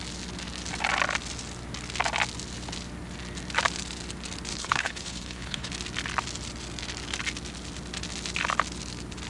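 Steel drag chain scraping and rattling across a concrete bridge deck in irregular strokes about a second apart. This is chain-drag sounding of the deck, where a hollow sound from the chain marks delaminated concrete that needs deck repair.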